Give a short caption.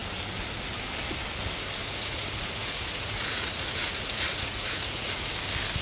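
Grated potato rosti patties frying in oil in a cast-iron skillet: a steady sizzle.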